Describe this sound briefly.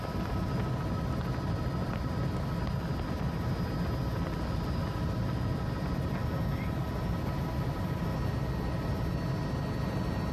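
Helicopter in flight heard from on board: a steady, loud rotor and engine drone with a thin high whine held over it.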